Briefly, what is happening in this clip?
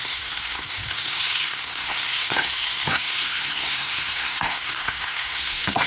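Whole koi fish (climbing perch) frying in hot oil with sliced onions: a steady sizzle, broken by frequent irregular clicks and scrapes of a spatula turning the fish in the pan.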